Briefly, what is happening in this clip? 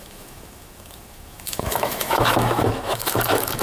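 Rustling and knocking of a cardboard box and its moulded pulp packaging tray as a bicycle crank arm is set into the tray and the box is handled.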